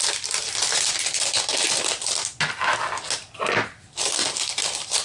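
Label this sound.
plastic bag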